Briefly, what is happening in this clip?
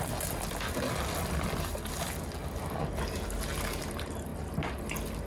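Soy-sauce brine dripping and sloshing as mesh bags of pickling chili peppers are lifted, turned over and pressed back down into the liquid in a plastic container, with scattered small clicks.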